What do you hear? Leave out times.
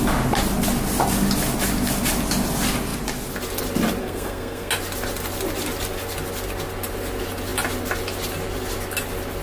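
A palm kneading crumbly fresh chhena in a stainless steel bowl, working the grainy curd smooth. It makes faint rubbing and scattered light clicks and taps against the steel.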